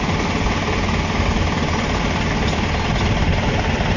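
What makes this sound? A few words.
water splash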